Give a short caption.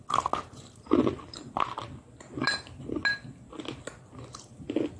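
Close-miked biting and chewing of a crunchy white food.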